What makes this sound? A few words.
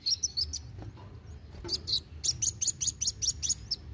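sunbird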